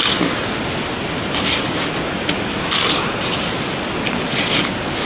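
Folded paper origami modules rustling and crackling faintly as they are slid onto a ring of other modules. There are a few short crinkles, the sharpest right at the start and about two and a half seconds in.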